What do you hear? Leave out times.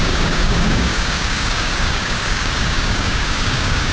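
Close thunderstorm: steady heavy, driving rain.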